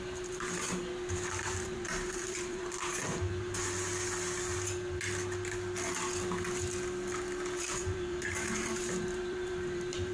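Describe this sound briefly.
Kitchen tongs clicking and tapping irregularly against plates as banana fritters are turned and rolled in sugar, with a steady low hum underneath.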